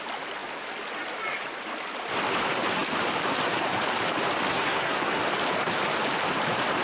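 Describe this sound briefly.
Shallow rocky stream running over stones, a steady wash of water.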